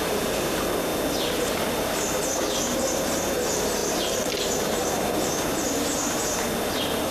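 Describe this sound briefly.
High chirping calls in quick clusters, with a few short downward-sliding whistles among them, over a steady background hiss and hum.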